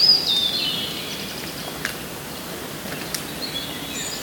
Tankwa Town, Northern Cape, South Africa - The Union Burn
An ambisonic-binaural downmix from a Fire Ranger's perspective; the Burning of the art piece The Union, at Afrikaburn 2019